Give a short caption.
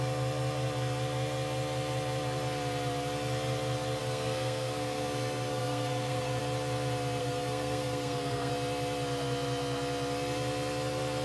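Engine of a borehole drilling rig running steadily at an even speed, its pitch wavering only slightly.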